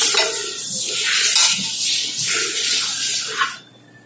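Stainless-steel idli stand clinking against an aluminium steamer pot as it is set in, with a steady hiss under it and a sharp metal knock about one and a half seconds in. The hiss stops abruptly near the end.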